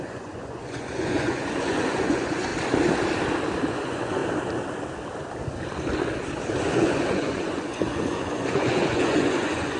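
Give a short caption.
Small waves washing onto a sandy beach.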